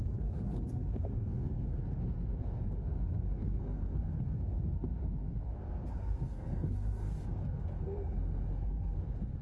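Car driving slowly through a flooded gravel lot: a steady low rumble of engine and tyres, with a brief hiss about five and a half seconds in.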